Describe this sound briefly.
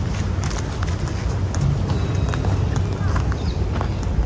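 Footsteps on wood-chip mulch, a scatter of uneven clicks and crunches, over a steady low hum.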